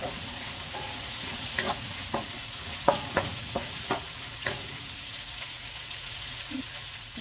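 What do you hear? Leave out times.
Sliced onions sizzling in bacon fat in a metal wok, with steady frying hiss and occasional sharp clicks of a wooden spatula against the pan as they are stirred.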